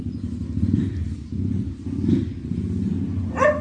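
A low rattling rumble runs throughout, and a kitten meows once near the end.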